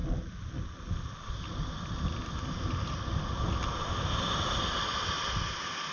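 Wind buffeting the microphone, with a steady higher-pitched hum that grows louder in the second half.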